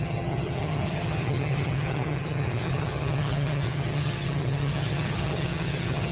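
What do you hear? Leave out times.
Semi late model dirt-track race cars' V8 engines running, a steady, loud drone heard from the grandstand.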